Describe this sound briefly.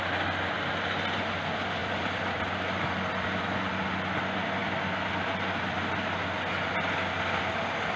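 Crawler corn combine harvester running steadily while shelling corn into sacks: a constant low engine hum under an even rush of noise from its threshing works, unchanging throughout.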